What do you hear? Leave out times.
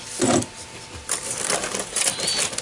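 Small metal tools and parts being handled on a workbench: irregular clicks, clinks and rattles in clusters, with a few short high squeaks. A faint steady electrical hum runs underneath.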